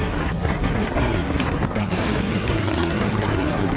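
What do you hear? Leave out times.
DJI Phantom quadcopter's motors and propellers droning, heard from the GoPro mounted on it, with wind buffeting the microphone. The hum shifts in pitch now and then as the throttle changes, over a thin steady high whine.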